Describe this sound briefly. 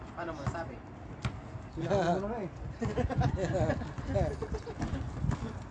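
Players shouting to each other across an outdoor basketball court, with short sharp knocks of a basketball bouncing on concrete.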